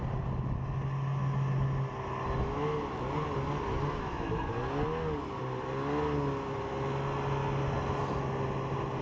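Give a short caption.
Two-stroke snowmobile engine running at a steady cruise.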